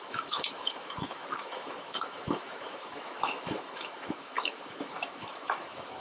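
Chewing of McDonald's fast food, with irregular wet clicks and smacks from the mouth. The sharpest come about a second in and two and a half seconds in.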